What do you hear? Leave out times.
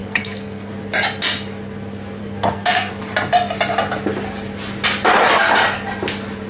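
Stainless steel mixing bowls clinking and knocking as they are handled and set down on a kitchen worktop.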